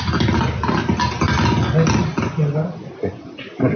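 Small plastic draw balls clicking and clattering against each other and the glass bowl as they are stirred by hand. The clicks come thick and fast for about two and a half seconds, some with a short glassy ring, then thin out to a few scattered clicks.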